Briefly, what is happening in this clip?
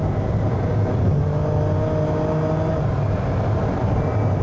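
Car engine and road noise heard from inside the cabin while driving, played back sped up about two and a quarter times. The steady rumble is overlaid by an engine note that rises and falls.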